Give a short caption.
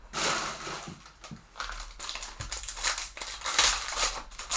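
Foil card-pack wrapper crinkling and crackling in quick bursts as it is torn open by hand.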